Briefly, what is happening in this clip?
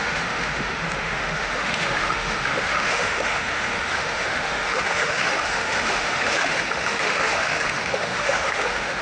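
Steady running-water sound, like a trickling stream, played through a tablet's speaker by a cat game app with a swimming fish, with a few faint ticks here and there.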